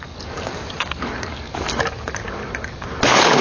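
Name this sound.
shotgun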